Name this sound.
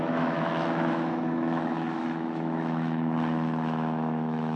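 light aircraft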